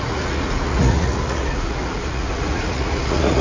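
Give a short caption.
Large diesel buses driving off a ferry: a deep, steady engine rumble with several sharp knocks and clanks as they cross the ramp.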